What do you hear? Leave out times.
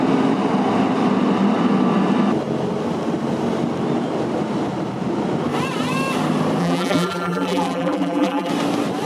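Diesel engine of a Merlo Roto telehandler running steadily.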